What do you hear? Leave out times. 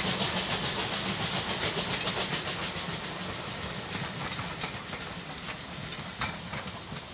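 Steam-hauled passenger train running away, a rapid rhythmic clatter that fades steadily.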